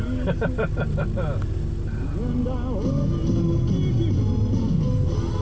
taxi driver commenting his sunday work and the atmosphere of soccer fans in his city. recorded june 15, 2008. - project: "hasenbrot - a private sound diary"
Saint Gallen, Switzerland